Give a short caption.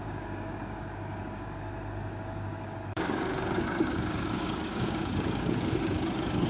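Massey Ferguson 385 tractor's diesel engine running steadily while the tractor pulls a spring-tine cultivator through tilled soil.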